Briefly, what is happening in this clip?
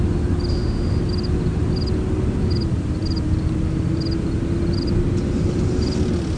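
Steady low rumble of jet aircraft engines from the nearby airport.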